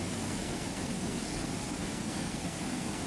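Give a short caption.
Small waterfall, a heavy flow of water pouring over a rock ledge and crashing into a foaming pool. The rush is loud and steady throughout.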